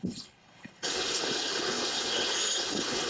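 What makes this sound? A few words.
whistle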